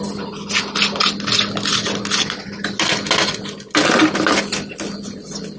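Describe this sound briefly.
Metal-on-metal scraping, clicks and knocks of an old chrome torch being taken apart by hand: threaded end caps unscrewed and parts set down on a tiled tray, over a low steady hum.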